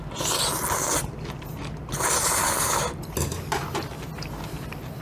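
Udon noodles slurped up into the mouth in two long slurps, each about a second, the second starting about two seconds in.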